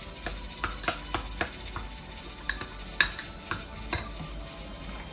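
Metal spoon stirring thick red seasoning paste in a small glass bowl: a string of irregular light clicks and scrapes against the bowl, the sharpest about three seconds in.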